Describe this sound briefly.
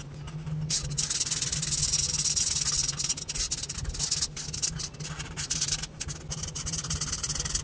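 Twin-tip marker rubbed back and forth across paper while colouring in: a hissy scratching in long stretches of strokes, broken by short pauses between passes. A steady low hum runs underneath.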